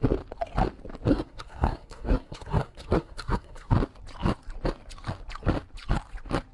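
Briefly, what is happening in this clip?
Hard ice cubes crunched and chewed between the teeth, close to a clip-on microphone: a continuous run of rapid, sharp crunches.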